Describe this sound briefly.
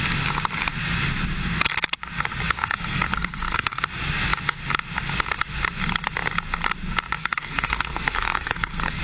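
Cessna 150's four-cylinder Continental O-200 engine and propeller running, with wind noise on the microphone.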